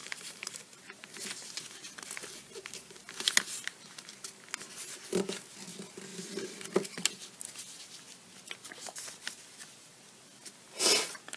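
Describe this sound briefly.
Origami paper rustling and crackling as it is folded and creased by hand, in soft irregular crinkles and small sharp crackles while fingers press folds flat.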